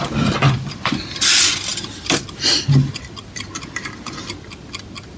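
Quick, even faint ticking, with a brief rustle about one and a half seconds in.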